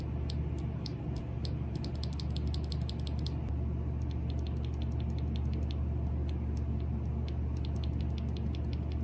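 A single Akko CS Rose Red linear keyboard switch pressed and released rapidly between the fingers, giving a quick run of small plastic clicks over a steady low hum. It starts as a stock unlubed switch, and partway through changes to one lubed with Krytox 205g0, whose clicks carry less of the sharp high top.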